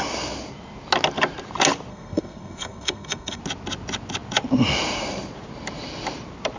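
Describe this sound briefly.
Scattered metal clicks and taps of a spanner working the cylinder drive-belt tensioner on an Atco Balmoral cylinder mower.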